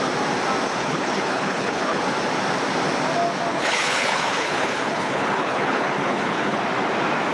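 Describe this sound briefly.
Steady noise of a 701 series electric train standing at a busy station platform, its onboard equipment running.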